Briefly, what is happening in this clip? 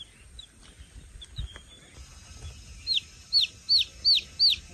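Baby chick peeping: scattered faint high peeps.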